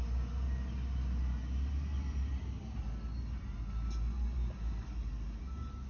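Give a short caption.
Heavy diesel earthmoving machinery working: a deep engine drone that swells and eases as the machines push and travel.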